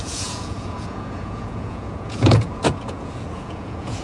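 Car cabin noise while driving, a steady low rumble, with two sharp knocks about two and a half and three seconds in from the phone being handled.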